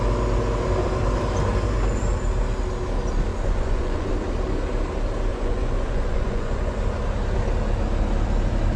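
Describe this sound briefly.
Volvo VNL semi truck's diesel engine running as the truck drives slowly away, heard from inside the cab: a steady low rumble.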